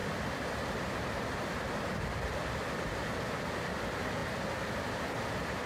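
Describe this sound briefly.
Shallow rocky stream running over small cascades: a steady, even rush of water.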